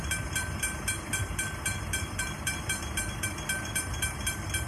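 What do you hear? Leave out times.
Level crossing warning bells ringing with rapid, even strikes while the crossing is activated, over road traffic.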